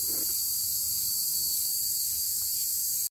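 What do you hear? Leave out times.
A steady, high-pitched insect chorus.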